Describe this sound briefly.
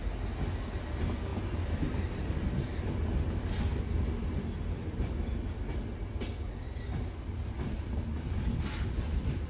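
Passenger coaches of a Thello train rolling past on the station track: a steady deep rumble of wheels on rail.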